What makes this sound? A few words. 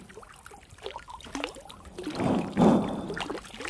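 fountain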